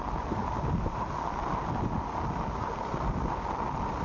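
Heavy rain falling steadily on a flooded street's standing water, with wind noise on the phone's microphone.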